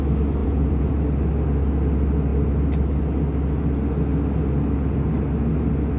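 Airliner cabin noise in flight at altitude: a steady rush of air and engine noise with a strong low drone.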